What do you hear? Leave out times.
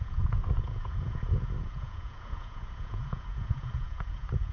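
Wind buffeting the microphone in a gusty, uneven rumble, with water sloshing and a few brief knocks or splashes.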